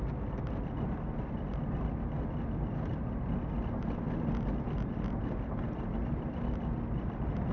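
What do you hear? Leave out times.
A car driving along a forest road, heard through an in-car dashcam: a steady engine hum and tyre and road noise, with scattered small clicks and knocks throughout.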